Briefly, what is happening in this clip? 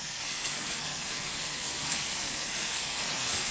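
Steady, hissing machine noise of an automated pick-and-place packing line, with its robot arms and conveyors running and a few faint clicks now and then.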